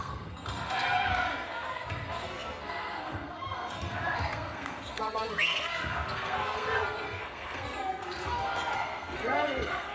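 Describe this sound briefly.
Live girls' high school basketball play in a large, echoing gym: a ball dribbling on the hardwood, sneakers squeaking, and players, coaches and spectators calling out.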